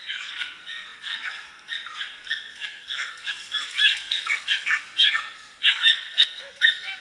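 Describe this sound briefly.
A pack of hunting dogs baying at a wild boar they are holding at bay, in quick, overlapping high yelps and barks.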